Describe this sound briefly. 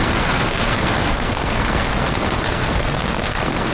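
Mountain valley stream rushing steadily, a continuous water noise.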